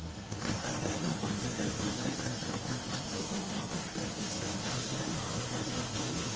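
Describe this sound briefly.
Turbocharged 13B rotary engine winding down after a pull on a chassis dyno, its pitch falling steadily.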